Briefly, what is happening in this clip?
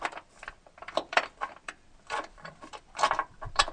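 Irregular bursts of small metallic clicks and rattles from a hitch bolt and its fish wire being handled at a hole in the car's frame rail, as a wooden clothespin is clipped onto the bolt.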